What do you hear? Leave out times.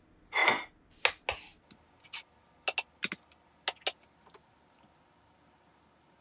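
Metal spoon clinking and scraping against a saucepan and a plate as food is dished up.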